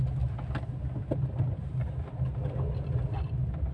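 Car running at low speed, heard from inside the cabin: a steady low engine and road rumble with a few faint clicks.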